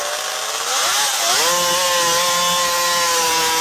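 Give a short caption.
Chainsaw powered by a V8 engine, running loud under load as it cuts through a large log.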